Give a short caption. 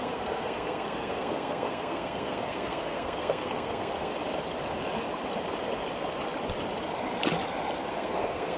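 Shallow rocky river rushing steadily over riffles, heard close by.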